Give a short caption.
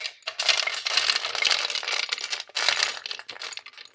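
Dry dog kibble rattling in a jar and pouring out into a plastic slow-feeder bowl, hard pellets clattering in bursts.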